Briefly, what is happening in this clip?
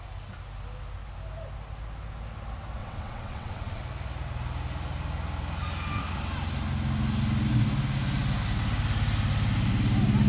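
A motor vehicle's engine running with a low steady hum and road noise, growing steadily louder through the stretch.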